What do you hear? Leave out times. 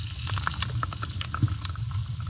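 Campfire with sausages cooking on it: scattered crackles and pops over a steady low rumble.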